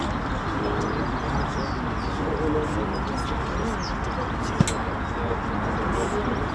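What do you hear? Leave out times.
Outdoor football training-ground ambience: indistinct distant voices over a steady background hum.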